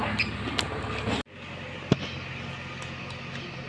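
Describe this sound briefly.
A steady low engine hum from nearby machinery, with a few light clicks and knocks.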